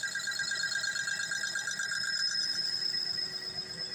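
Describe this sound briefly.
Metal lathe turning a spinning metal disc, the cutting tool on the workpiece giving a loud, steady, high-pitched ringing squeal that pulses rapidly and evenly.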